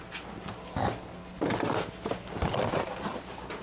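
A man choked up with tears, weeping quietly: a few short sniffs and catching, unsteady breaths.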